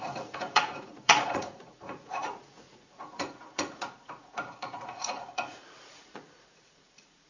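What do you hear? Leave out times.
Spanner working a metal fitting on a bidet's flexi hose and diverter valve, tightening the connection: irregular clicks and small metallic clinks in clusters, with two short pauses.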